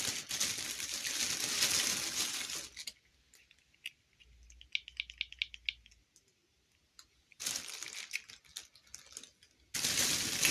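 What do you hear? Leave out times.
Clear plastic bag crinkling as it is handled, in irregular bursts.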